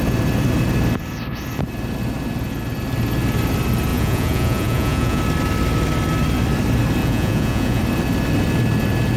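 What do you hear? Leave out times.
Helicopter in flight heard from inside the cabin.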